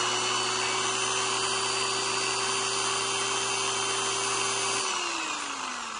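Old Black & Decker 240-volt corded electric drill running at full speed with a steady whine. About five seconds in it is released and winds down, the whine falling in pitch.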